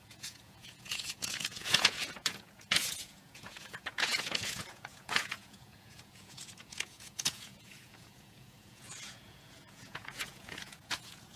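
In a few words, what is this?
paper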